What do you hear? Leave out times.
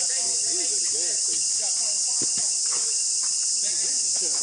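Loud, steady, high-pitched drone of a forest insect chorus, with faint voices lower down.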